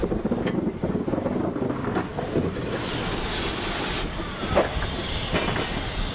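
Double Fairlie narrow-gauge steam locomotive rolling slowly past, its wheels clicking and knocking over the rail joints and points. Steam hisses from the open cylinder drain cocks, building from about three seconds in, with a brief squeal near five seconds.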